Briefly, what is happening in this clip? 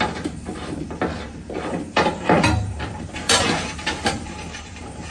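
A run of metal clicks, knocks and scrapes from a boat fuel tank's metal dipstick being worked in its fitting and drawn out to check the fuel level.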